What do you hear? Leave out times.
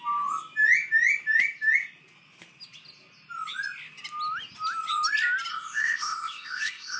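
Caged songbirds singing: loud, varied whistled phrases of quick rising and falling notes, with fainter high chirps from other birds over them and a few brief pauses.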